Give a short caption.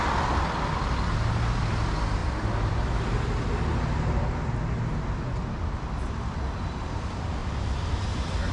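Downtown street traffic: a steady rumble of vehicles on the road, with faint voices of passers-by.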